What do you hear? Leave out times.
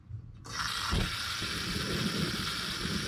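A pump-pressurized dual-fuel camp stove being lit: a short metallic click.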